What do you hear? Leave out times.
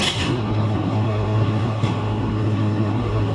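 Metal ladle and dishes clinking as curry is spooned into a ceramic bowl.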